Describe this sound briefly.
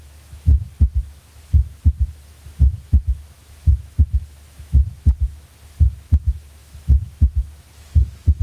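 Recorded human heartbeat, as heard through a stethoscope, with a third heart sound (S3).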